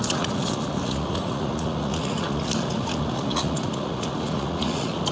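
Eating steamed red snow crab: scattered cracks and clicks of crab shell being bitten and broken open, with chewing, over a steady background hiss.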